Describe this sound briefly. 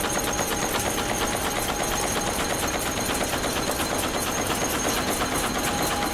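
Manek N-2 wire nail making machine running at speed: a fast, even mechanical clatter from its repeated nail-forming strokes, holding steady throughout.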